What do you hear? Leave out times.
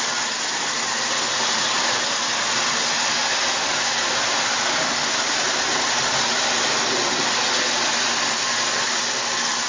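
Marx 333 die-cast toy steam locomotive and its passenger cars running steadily around three-rail tinplate track: an even motor whir and the rolling noise of metal wheels on the rails, with a faint steady hum underneath.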